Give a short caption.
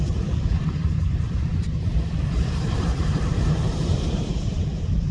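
Wind buffeting the microphone and water rushing, over a steady low engine hum from a boat on the water.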